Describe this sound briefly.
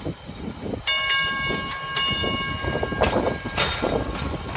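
Vintage electric trolley car rolling slowly past, its wheels rumbling on the rails with sharp knocks over rail joints and a switch.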